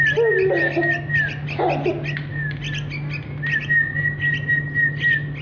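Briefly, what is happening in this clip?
Yellow-vented bulbul nestlings begging with rapid, sharp chirps while being fed from a stick. Over them, a man whistles a string of short notes on one high pitch to call them.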